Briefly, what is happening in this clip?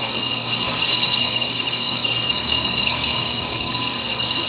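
Brake lathe refacing a spinning Toyota Fortuner brake rotor: the cutting tool on the disc face gives a steady, high-pitched metallic squeal over the machine's running noise.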